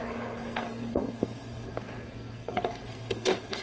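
Light clicks of small plastic and metal parts being handled in a disassembled GFCI outlet: one sharp click about a second in and a few lighter ones near the end, over a faint steady hum.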